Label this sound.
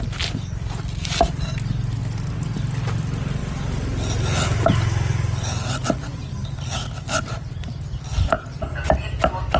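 cleaver chopping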